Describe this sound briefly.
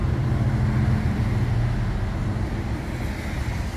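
Road traffic passing on wet pavement: a steady wash of car engines and tyre hiss that swells as vehicles go by.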